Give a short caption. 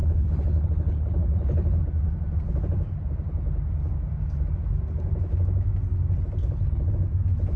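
Low, steady rumble of a bus in motion heard from inside the cabin.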